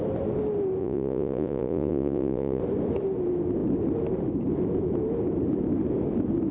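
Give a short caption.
Wind from a tandem paraglider's flight rushing over the camera microphone: a loud, steady rush with a tone that wavers up and down in pitch.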